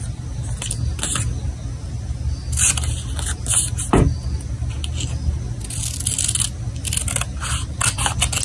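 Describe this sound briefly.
Paper journaling stickers being handled and cut with scissors: scattered paper rustles and short snips.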